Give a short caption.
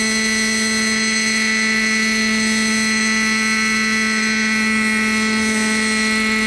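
Raptor 30 RC helicopter's nitro glow engine and rotor running at a steady high pitch while it hovers low.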